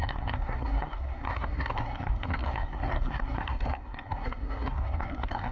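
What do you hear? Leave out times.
Child's tricycle rolling over a hard floor: a loud, continuous rumble and rattle with many small clicks.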